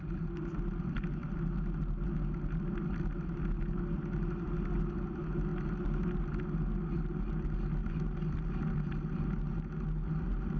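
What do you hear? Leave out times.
Mountain bike rolling fast on an asphalt road: a steady hum from the tyres on the tarmac, its pitch shifting a little with speed, over a low rumble of wind on the action camera's microphone.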